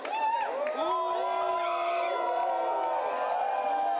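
A crowd booing: many voices overlap in long, drawn-out calls that swell about a second in and then hold loud.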